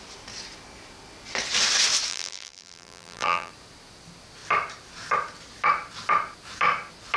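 Kitchen knife slicing strawberries on a wooden cutting board: a sharp tap as each cut meets the board, eight in an uneven run over the last few seconds. A brief rustle about two seconds in.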